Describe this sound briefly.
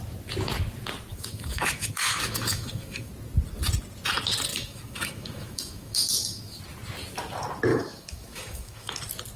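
Light irregular clicks, knocks and rustles of small plastic toy decorations being handled and lifted off the rim of a glass dish, with a few sharper knocks.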